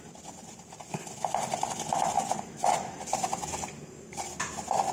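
Irregular hollow taps and knocks as a whole tilapia is salted and handled, several quick taps close together, then one more near the end.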